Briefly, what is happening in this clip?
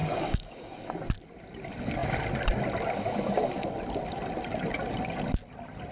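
Scuba diver breathing through a regulator, heard through an underwater camera housing.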